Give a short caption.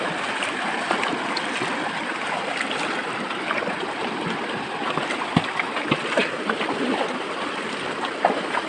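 Shallow stream water running steadily over rocks.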